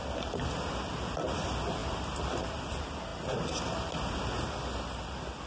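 Mostly quiet, with several faint clicks and knocks and a little rubbing right at the microphone, the sharpest about one and a half seconds in: handling noise as skin and clothing brush against the recording phone and it is moved.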